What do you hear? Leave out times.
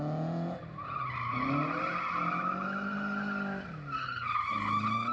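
A pickup truck spinning in circles on a tarmac skid pan.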